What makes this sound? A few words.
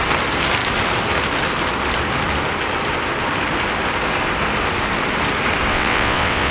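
rain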